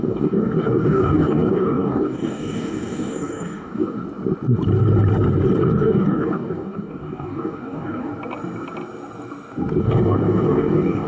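Scuba diver breathing through a regulator underwater: three long bursts of exhaled bubbles with quieter gaps between, and a short high hiss of inhalation twice.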